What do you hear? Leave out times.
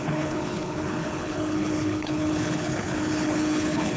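A steady low machine hum over a faint outdoor noise bed, with two short sharp clicks.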